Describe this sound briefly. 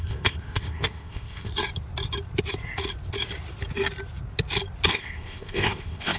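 Hand tools scraping and chipping at basalt to dig out a nodule, with irregular sharp taps and small rock fragments clinking.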